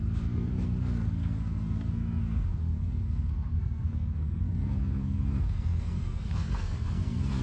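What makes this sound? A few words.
UTV engine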